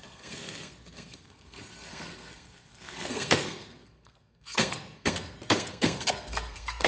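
Plastic crinkling and a run of sharp clicks and knocks as bottled water is handled at an open plastic cooler, busiest from about four and a half seconds in.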